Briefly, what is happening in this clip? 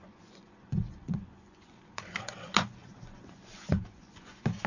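Scattered low knocks and clicks, about half a dozen spread irregularly, from someone handling things at a desk.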